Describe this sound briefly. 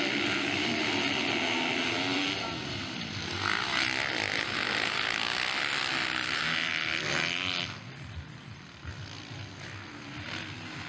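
A pack of motocross bikes at full throttle off the starting gate, many engines revving and shifting up together.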